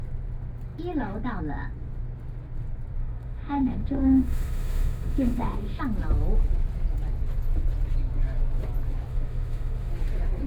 Ministry of Health and Welfare, Taipei - Elevator
in the Elevator, Sony PCM D50 + Soundman OKM II